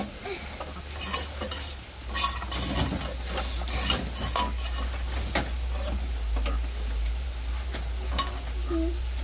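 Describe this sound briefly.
A hooked machete blade scraping and shaving a thin bamboo strip in repeated, irregular strokes with light clicks, over a low steady rumble.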